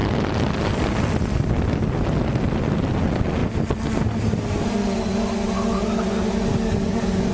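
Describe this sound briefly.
3DR Solo quadcopter's motors and propellers buzzing steadily close by, mixed with wind rushing over the microphone.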